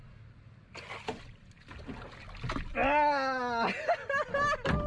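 A brief splash as a hooked needlefish is hauled out of the water on a handline, followed by a man's loud, long, drawn-out wordless calls that slide down in pitch as he lands it.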